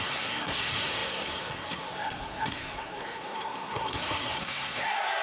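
Sabre fencers' feet stamp on the piste, with a few sharp knocks and clicks. About four and a half seconds in, the electric scoring machine's buzzer sounds a loud steady tone as a touch registers.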